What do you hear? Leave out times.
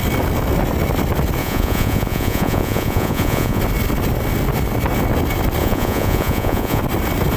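Riding noise from a motorcycle moving at a steady speed: an even rush of wind and road noise with the engine running underneath. It stays unchanged throughout, with a faint steady high whine.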